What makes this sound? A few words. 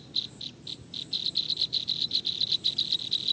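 cricket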